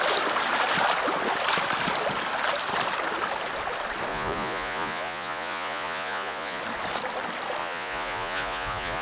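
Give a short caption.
Small stream flowing steadily, an even rush of water.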